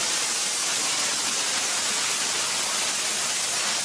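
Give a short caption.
LMS Jubilee class 4-6-0 steam locomotive passing with a steady hiss of steam.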